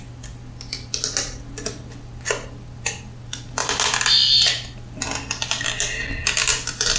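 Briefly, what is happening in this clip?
Irregular small plastic clicks and rattles from handling a toy sonic screwdriver's pulled-apart body and its button cell batteries.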